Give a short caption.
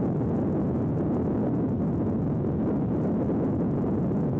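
Wind buffeting the microphone: a steady, loud low rumble with no breaks.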